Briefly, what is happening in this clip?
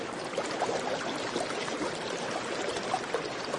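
Flowing river water, a steady rushing and babbling that fades in from silence and grows gradually louder.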